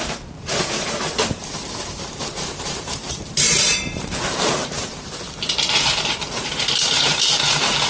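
Dry dog biscuits poured from a plastic bag into a bowl, rattling and clattering steadily from about five and a half seconds in. A brief loud burst of noise comes about three and a half seconds in.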